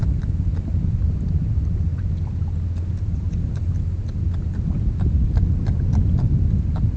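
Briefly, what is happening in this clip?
Low wind rumble on the microphone.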